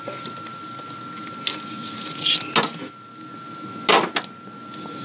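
Two sharp clicks about a second and a half apart, from a socket and extension being worked by hand on the oil pressure sending unit of a Jeep 4.0L inline-six. A faint steady high tone runs underneath.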